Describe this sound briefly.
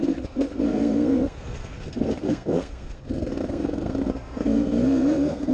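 Dirt bike engine revving up and falling back over and over, with many short drops where the throttle is cut or a gear is shifted, heard close up from a helmet camera while riding.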